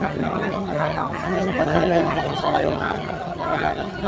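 Several people talking at once: the overlapping, indistinct chatter of a group.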